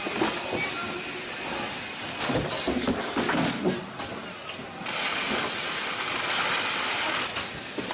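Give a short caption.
Pneumatic carton erector running: a steady hiss of compressed air with clattering knocks from the forming mechanism as cardboard boxes are pulled open and folded.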